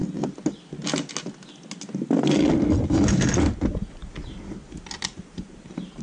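Plastic Lego bricks clicking and clattering on a table as pieces are handled and pressed together, with a louder stretch of rattling about two and a half to four seconds in.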